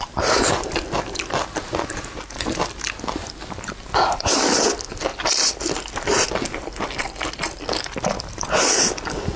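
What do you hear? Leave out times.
Close-miked eating of saucy noodles.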